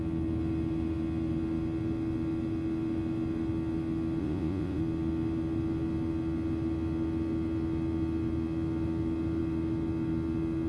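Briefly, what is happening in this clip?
Boeing 737-800 airliner in flight: a loud, steady engine and air-noise drone with a strong steady hum running through it, unchanging throughout.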